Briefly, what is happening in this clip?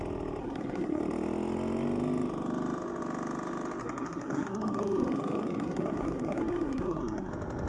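Dirt bike engine running under way, its revs sweeping sharply up and down several times, with steadier stretches between the blips.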